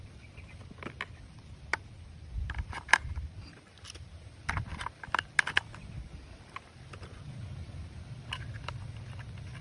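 Plastic toy gun being handled while batteries are fitted into its battery compartment: scattered light clicks, taps and scrapes of plastic, a couple of them sharper near the middle.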